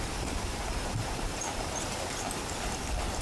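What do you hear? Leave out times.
Hoofbeats of a horse moving at a jog or lope over soft arena dirt, dull and irregular.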